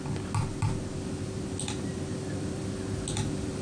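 Computer mouse clicks: two sharp clicks about half a second in, then fainter double clicks near two seconds and again past three seconds, over a faint steady hum.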